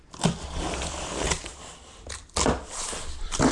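A knife slitting the packing tape along the seam of a cardboard case, a faint scraping cut, with a few sharp knocks about half a second in, about two and a half seconds in and near the end.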